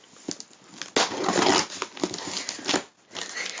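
Cardboard shipping box being opened by hand: packaging tears and crinkles loudly about a second in, followed by lighter rustling and handling as it is pulled open.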